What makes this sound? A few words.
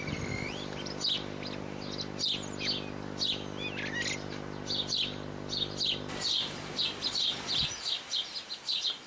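great tit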